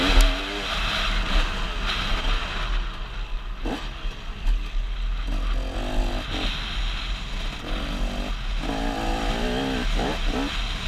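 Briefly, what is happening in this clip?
Motocross bike engine revving under hard riding, its pitch climbing and dropping over and over with throttle and gear changes, heard from a helmet-mounted camera.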